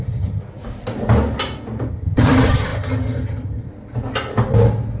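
A countertop electric oven being loaded: clunks and a scraping noise as a foil-covered metal baking tray goes onto its rack through the open drop-down door, then a sharp knock near the end, most likely the door shutting.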